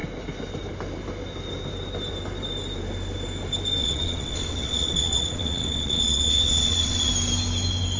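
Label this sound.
passenger train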